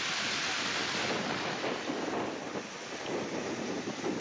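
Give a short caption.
A wheat field burning: a steady rushing noise of the fire and wind on the microphone, with a few faint voices calling now and then.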